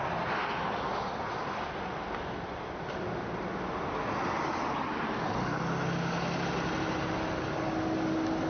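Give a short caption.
Freeway traffic: a steady rush of cars and semi trucks passing.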